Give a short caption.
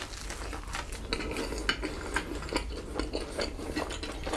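Close-miked biting and chewing of a crisp waffle sandwich filled with cream: many short, crackly crunches throughout, over a steady low hum.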